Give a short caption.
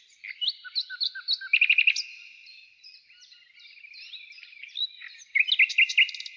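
Songbirds singing.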